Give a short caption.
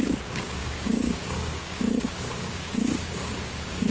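Nursing mother cat purring softly.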